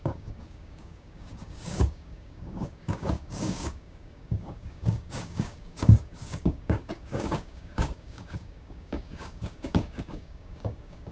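Cardboard shipping box being cut open and unpacked by hand: an irregular run of scrapes, rustles and knocks from the knife, the cardboard and the packing inside.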